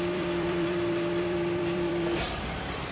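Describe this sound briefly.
Horizontal paper and cardboard baler running during automatic feeding and baling, a loud steady machine hum.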